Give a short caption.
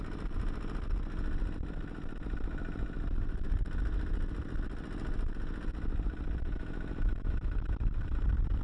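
Kubota ZT155 walk-behind tractor's single-cylinder diesel engine running loud and steady, hauling a trailer loaded with rice sacks through deep mud.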